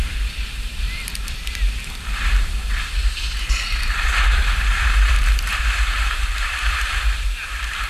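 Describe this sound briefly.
Wind buffeting a GoPro's microphone as the wearer skis downhill, with the hiss of skis on snow swelling and fading from turn to turn.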